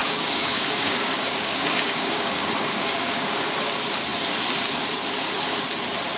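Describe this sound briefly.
Wrasse fillet frying in hot oil in a non-stick pan: a steady sizzle with a few sharper crackles.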